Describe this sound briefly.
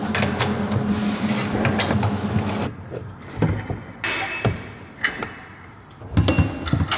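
Ratchet wrench undoing the bolts of a viscous coupler mount under a car.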